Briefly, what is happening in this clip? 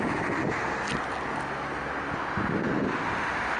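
Road traffic passing close by on an overpass, about four vehicles swelling past one after another, over the growing rumble of an approaching diesel-hauled commuter train.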